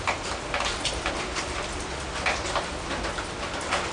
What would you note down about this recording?
Recorded with a pair of DPA4060s and a Marantz PMD661